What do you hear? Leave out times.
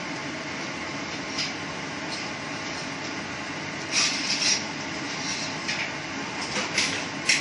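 Steady whirring background noise.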